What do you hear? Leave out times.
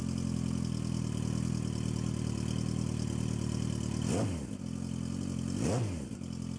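Kawasaki ZX14R inline-four idling through Extremeblaster XB08 dual slip-on mufflers after a cold start.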